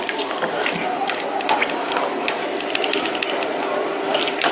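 Silicone spatula stirring rice and beans in water in a nonstick pot: quick, irregular light taps and scrapes against the pot, over a faint steady hum.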